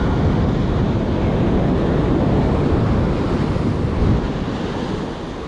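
Ocean surf washing up a sandy beach, a steady rushing wash, with wind buffeting the microphone.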